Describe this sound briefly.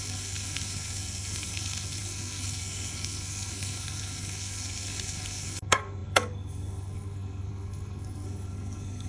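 Bean sprouts and chives sizzling in oil on a hot non-stick grill pan, with a steady low hum beneath and a few faint utensil ticks.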